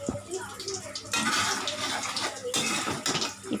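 Metal slotted spoon stirring and scraping chicken around a metal pan, with the food sizzling as it fries. Irregular scrapes, with louder ones about a second in and twice near three seconds.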